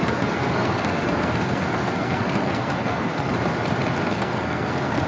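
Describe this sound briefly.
HO-scale model freight cars rolling past on the track: a steady, even rattling hiss of small wheels on the rails, with a faint steady high tone underneath.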